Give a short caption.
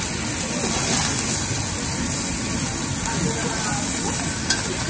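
Thin slices of beef sizzling steadily on the wire mesh of a small tabletop yakiniku grill as metal tongs turn them.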